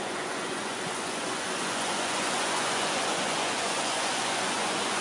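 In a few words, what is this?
rain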